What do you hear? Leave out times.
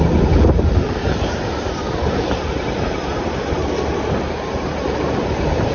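Road noise from riding along on a motorcycle: wind rushing over the microphone over the engine's running.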